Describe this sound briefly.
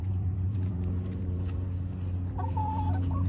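Hens pecking and scratching in straw, with faint scattered clicks.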